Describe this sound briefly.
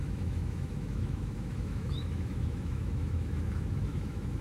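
Low, steady rumble of a Union Pacific SD70AH diesel locomotive approaching under power at the head of an intermodal train.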